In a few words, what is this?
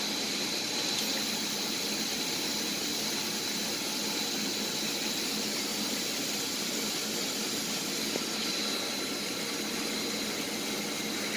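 machinery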